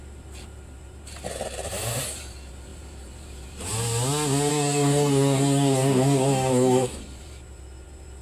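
Stihl two-stroke chainsaw being pull-started: a first short burst that doesn't keep running, then the engine catches and runs loud and steady for about three seconds before cutting off suddenly. A steady low hum sits underneath throughout.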